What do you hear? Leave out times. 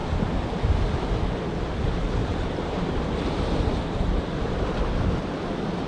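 Sea surf washing along the shore, with wind gusting on the microphone in uneven low rumbles.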